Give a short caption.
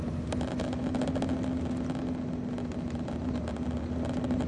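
A 2002 MCI D4000 coach's Detroit Diesel Series 60 engine running, heard from on board.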